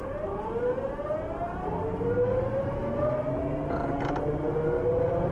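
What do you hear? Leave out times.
Early Hitachi GTO-VVVF inverter of a Tokyu 9000 series train whining as the train accelerates, heard from inside the car.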